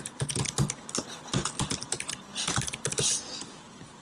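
Typing on a computer keyboard: a quick, uneven run of key clicks that stops about three and a half seconds in.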